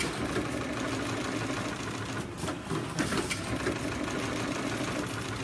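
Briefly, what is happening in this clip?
Automatic flat-cable cut, strip and crimp machine running: a steady mechanical clatter.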